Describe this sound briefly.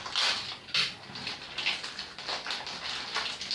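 Hand tools and their clear plastic packaging bags being handled.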